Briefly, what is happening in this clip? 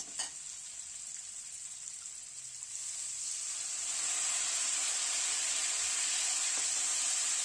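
Mutton pieces frying in oil in a metal kadai, sizzling steadily while a metal spatula stirs them, with sharp clicks and scrapes of the spatula against the pan.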